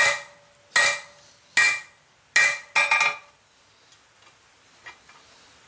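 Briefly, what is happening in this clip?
Blacksmith's hand hammer striking red-hot steel bar on the anvil, drawing it out.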